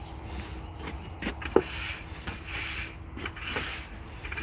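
Push broom with stiff bristles sweeping sand across a brick-paver patio, its strokes scraping over the pavers in repeated swishes about one to two a second. A sharp click comes a little under two seconds in.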